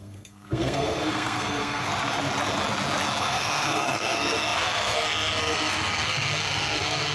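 N gauge model of a class 350 electric multiple unit running along the layout track: the steady noise of its small motor and its wheels on the rails, starting suddenly about half a second in.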